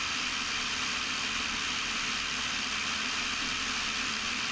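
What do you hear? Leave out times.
Cessna 172 in cruise flight: the piston engine and propeller make a steady drone mixed with the rush of airflow, unchanging throughout.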